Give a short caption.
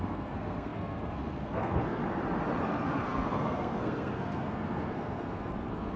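Roadside traffic noise with vehicles going by on the highway.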